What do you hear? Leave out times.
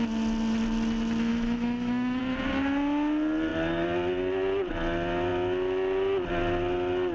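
Suzuki superstock race bike's inline-four engine under hard riding, heard from an onboard camera: the engine note sweeps up and down in long curves, with several sudden steps in pitch at the gear changes, over a steady hiss.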